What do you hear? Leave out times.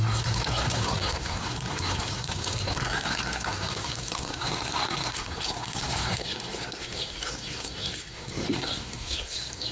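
Water running from a wall tap and splashing as lettuce leaves and herbs are rinsed under it, with small splats and drips.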